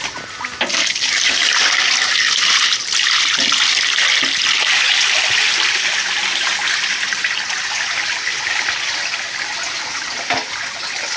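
Water splashing and trickling in a shallow rocky stream. It swells about half a second in and slowly dies down toward the end, with a few light knocks.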